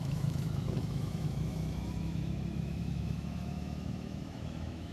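A steady low engine drone, like a motor vehicle running nearby, easing off slightly near the end.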